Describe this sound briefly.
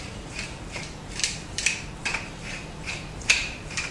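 Wooden pepper mill grinding black peppercorns, twisted back and forth by hand.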